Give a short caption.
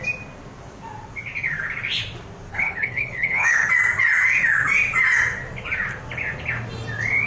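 A caged wambi songbird sings a rapid, varied string of short up-and-down chirps and twitters in quick runs.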